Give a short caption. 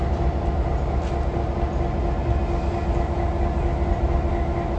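EMD GP9RM diesel-electric locomotive running as it leads a freight train slowly along the track: a steady engine drone with a constant hum over a heavy low rumble.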